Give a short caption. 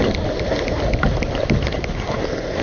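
Steady low wind-and-water noise on a small fishing boat, with a few light clicks and knocks from the rod and reel being handled.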